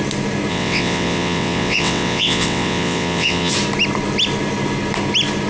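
Khaki Campbell duckling peeping from inside its half-opened egg as it hatches: about nine short, high peeps that each rise and fall in pitch. Light clicks and crackles of eggshell are heard as fingers pick it away.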